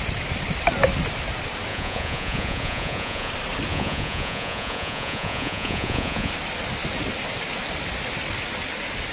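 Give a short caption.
Water running over a low stone ledge and splashing into a shallow rocky pool, a steady rushing sound.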